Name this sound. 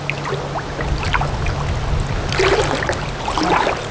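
water splashing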